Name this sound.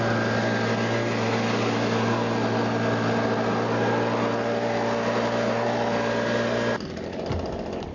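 leaf blower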